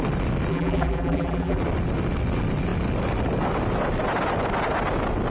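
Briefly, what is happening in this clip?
Heavy wind buffeting the microphone of an open-cockpit light aircraft in flight, over the steady running of its engine.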